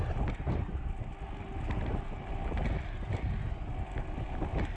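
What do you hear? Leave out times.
Wind buffeting the microphone of a bicycle-mounted camera as the bike rolls at about 35–40 km/h, with tyre hum on the concrete road and small clicks and knocks from bumps.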